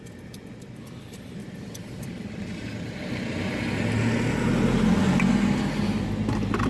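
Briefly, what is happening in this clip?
Handling noise inside a parked car.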